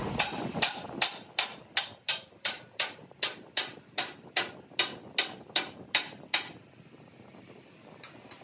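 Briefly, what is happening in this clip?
A large lathe runs with a truck rim spinning in its chuck, a steady mechanical noise with held tones.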